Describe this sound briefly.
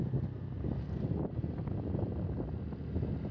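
Wind rushing and buffeting over the phone microphone on a moving scooter, with road and engine noise underneath.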